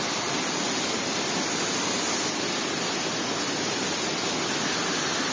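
Steady, loud rush of a waterfall's falling water.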